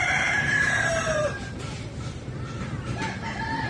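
A rooster crowing once, a long call of about a second and a half that drops in pitch at the end. A few shorter calls follow later on.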